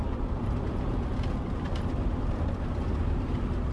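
Steady low rumble of a motorhome driving at road speed, engine and tyre noise heard from inside the cab.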